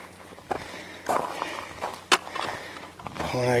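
Footsteps on a steep gravelly dirt trail as a hiker climbs uphill: a few uneven steps, with one sharp click a little over two seconds in.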